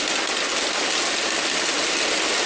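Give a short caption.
N gauge model trains running on the layout's track: a steady rolling hiss with fine, faint ticking from the small wheels on the rails.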